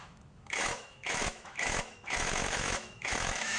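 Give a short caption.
OKS impact wrench driving a 14 mm socket on a motorcycle's front axle nut, fired in about ten short trigger bursts of hammering.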